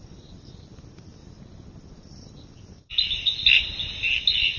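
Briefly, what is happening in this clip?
A faint, steady, high insect buzz.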